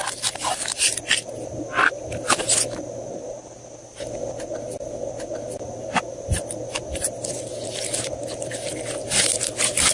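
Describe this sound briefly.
Hands squeezing and stretching slime: sticky clicks and crackles come in three spells.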